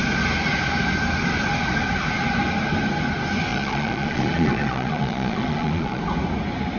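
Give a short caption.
Fukuoka City Subway 3000A series linear-motor train pulling out of the station.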